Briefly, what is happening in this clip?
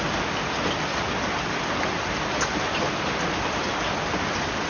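Steady rain falling, an even patter with scattered sharp drop clicks.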